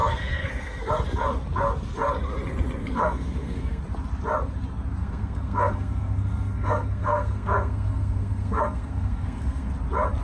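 A dog barking over and over in short single barks, roughly one a second but unevenly spaced, over a steady low rumble.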